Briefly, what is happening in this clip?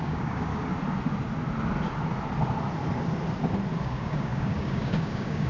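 SANY crawler excavator's diesel engine running steadily with a low rumble while the machine digs and swings.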